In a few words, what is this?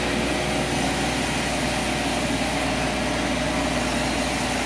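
band sawmill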